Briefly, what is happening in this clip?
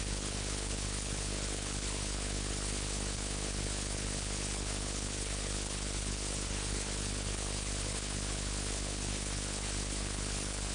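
Steady electrical hum with many overtones under a constant hiss, unchanging throughout. It is the noise of an unplugged microphone input: no room sound was recorded.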